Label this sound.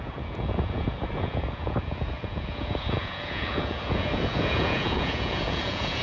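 jet airliner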